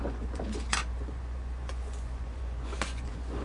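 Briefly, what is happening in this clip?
Cardboard model-kit box being handled and moved, giving a few separate light knocks and scrapes over a steady low hum.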